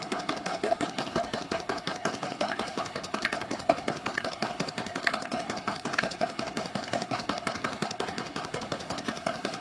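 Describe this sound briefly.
Small self-built flame-eater (hot-air) engine running steadily, with a fast, even beat of strokes.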